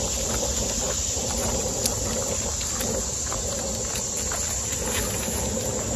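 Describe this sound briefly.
Footsteps and dogs' paws on a wood-chip and leaf-litter trail, many small scattered crunches and patter, over a steady chorus of insects in the woods.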